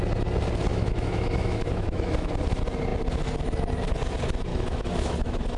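Orion VII low-floor diesel-electric hybrid transit bus running, a loud continuous engine and drivetrain drone mixed with road and wind noise, its low hum shifting in pitch as it goes.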